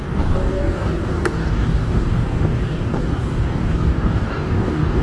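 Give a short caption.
City street ambience: a steady hum of road traffic and engines.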